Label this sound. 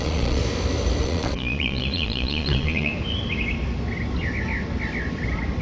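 bird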